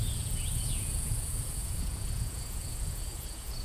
Buzen, Valchiusa TO, Italia - Trees
Trees - HerreraDos (experimental Folk - Fieldrecordings)